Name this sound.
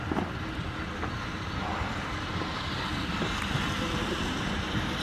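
steam locomotive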